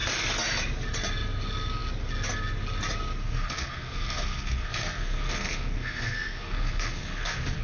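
Steel balls rolling along the stainless steel wire tracks of a rolling ball sculpture, with frequent sharp metallic clicks and clinks as they drop and strike the wire and small metal cups, and a faint ringing tone partway through.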